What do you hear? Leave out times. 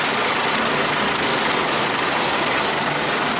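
Water and soapy spray from an automatic car wash pelting a Mercedes 190's windscreen and body, heard from inside the cabin as a loud, steady rain-like rush.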